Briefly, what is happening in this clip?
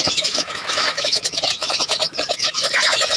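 Metal spoon scraping and clicking against the inside of an aluminium wok while stirring milk, jam and oats into a porridge, in quick irregular strokes.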